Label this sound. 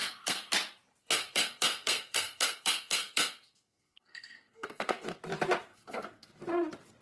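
mallet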